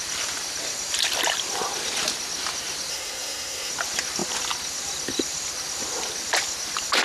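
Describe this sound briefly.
Night insects, crickets by the sound of it, chirring in a steady high pulsing drone, under scattered footsteps, rustles and sharp knocks as someone moves about and handles their gear.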